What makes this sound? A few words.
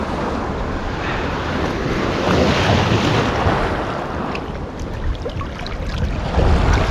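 ocean waves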